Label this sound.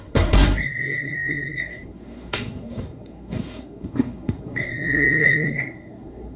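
oven timer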